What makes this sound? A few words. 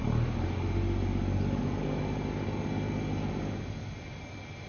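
boat engine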